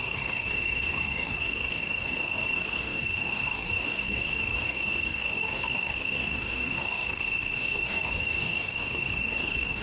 草楠, 桃米里 - bird and Insect sounds
bird and Insect sounds, in the woods
Zoom H2n MS+XY
Puli Township, Nantou County, Taiwan, 5 May, 09:59